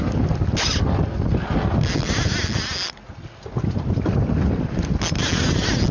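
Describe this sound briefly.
Wind buffeting the microphone.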